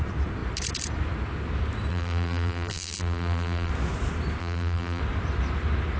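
TGM6A diesel-hydraulic shunting locomotive's diesel engine running with a steady low rumble as it hauls a freight train. Two short bursts of high-pitched clicking come about half a second in and again about three seconds in.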